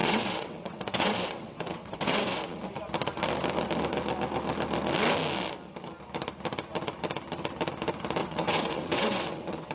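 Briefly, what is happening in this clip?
Drag race car's engine idling rough and revved in repeated short blips, some in quick pairs, each one rising in pitch and falling back to idle.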